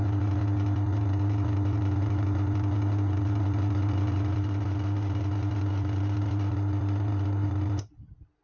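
Washing machine wash motor running with a steady hum, switched by a mechanical wash timer, then cut off abruptly with a click about seven and a half seconds in: the timer's stop in its cycle of turning the motor one way and then the other.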